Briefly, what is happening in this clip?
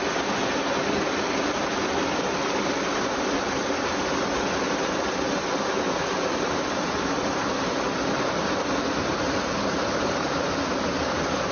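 Steady rush of a waterfall on the Hérisson river, a thin stream of water falling onto a shallow pool.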